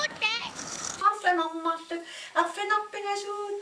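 Speech only: a young child's high voice calling out for about a second, then a woman talking in a small room.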